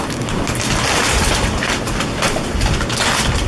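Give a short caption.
Potato chips being crunched and chewed, in irregular crackly bites.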